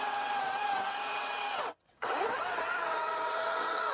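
Battery-powered EGO 16-inch chainsaw, its electric motor whining as the chain cuts wood. The pitch sags and the saw stops about one and a half seconds in, then it spins back up, runs steadily and winds down just before the end.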